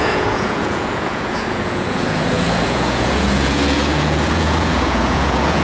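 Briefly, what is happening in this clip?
Street traffic.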